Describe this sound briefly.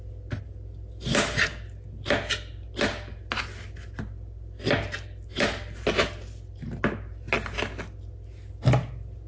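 Chef's knife cutting potatoes into chunks on a plastic cutting board.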